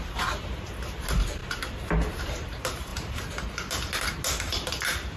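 A utensil clicking and tapping against a bowl while mashing thawed boysenberries: irregular light clicks, with one duller knock about two seconds in.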